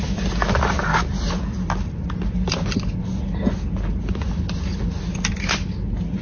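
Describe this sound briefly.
Small plastic clicks and rustles of an Insta360 Go 2 camera and its charging case being handled.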